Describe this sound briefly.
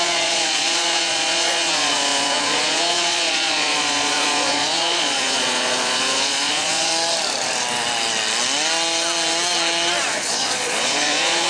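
A small motor running steadily at a high pitch that wavers slightly up and down.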